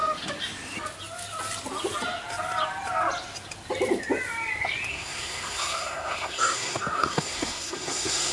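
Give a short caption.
Chickens clucking and calling.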